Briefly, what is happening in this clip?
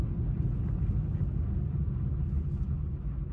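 Car driving, heard as a steady low rumble of engine and tyre noise.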